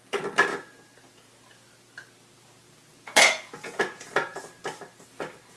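A spatula scraping and knocking around a metal stand-mixer bowl to get out the last of the cake batter. There are two quick knocks about half a second in, then a run of clicks and scrapes, several a second, from about three seconds in.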